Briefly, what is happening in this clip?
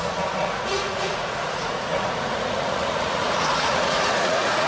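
A convoy of heavy tow trucks driving past, their diesel engines running, louder as each truck passes. Truck horns are sounded several times.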